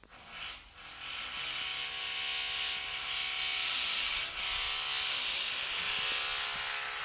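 A motor's steady hum that starts about a second in, sags briefly in pitch midway, then picks up again and fades near the end.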